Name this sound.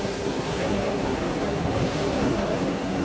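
waves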